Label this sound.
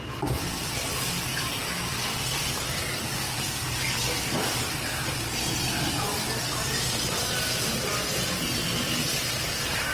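water faucet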